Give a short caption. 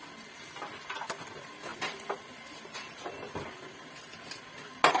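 Irregular metallic clicks and knocks from hands working on the parts of an opened built-in gas hob: its sheet-metal tray, gas valves and ignition wiring.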